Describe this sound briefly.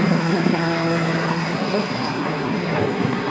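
A heavy vehicle passing nearby over steady city traffic noise.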